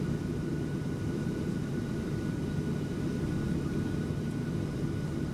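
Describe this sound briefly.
Boeing 737-700's CFM56-7B jet engines at idle before takeoff, heard inside the cabin as a steady drone with a low hum and a faint, even high whine.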